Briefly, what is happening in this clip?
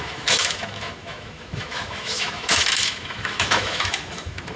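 Plastic clacks and knocks as Playmobil hockey figures are handled, slid and set down on a plastic tabletop hockey rink.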